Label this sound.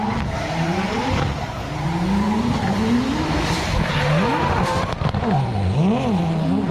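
drift car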